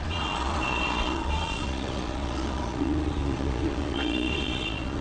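Steady low rumble of a running vehicle engine, with short high-pitched beeping tones in two bursts, the first about a third of a second in and the second about four seconds in.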